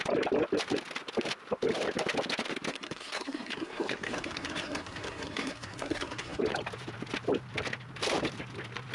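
Irregular knocks and clatter of things being handled and set down.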